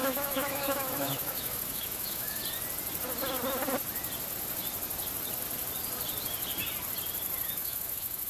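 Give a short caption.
A steady, high-pitched chorus of insects in fast, even pulses, with small birds chirping now and then.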